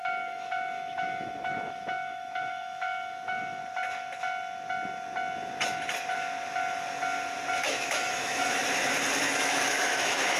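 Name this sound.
level crossing bell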